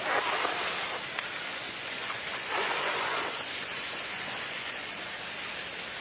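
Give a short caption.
Small wood campfire burning with a steady hiss and a few sharp crackles.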